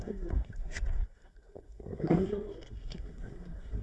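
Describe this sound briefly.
Muffled underwater noise picked up by a camera housing: water churning, with irregular knocks and scrapes as a diver grips and handles a speared king mackerel.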